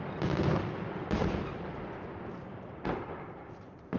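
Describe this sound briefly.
Daytime fireworks display: a rapid, irregular run of loud bangs from aerial shells bursting, each trailing off in an echo.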